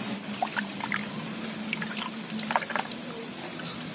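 Hands swishing water in a plastic basin while washing small cleaned fish: faint, irregular small splashes and sloshing.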